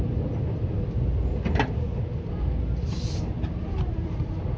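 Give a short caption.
Interior of a Seibu 10000 series electric train car standing at a platform after arrival: a steady low hum from the car's equipment.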